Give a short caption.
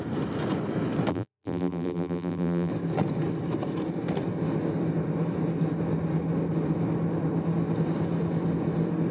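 Steady drone of a moving vehicle: a constant low engine and road hum under a haze of wind and tyre noise.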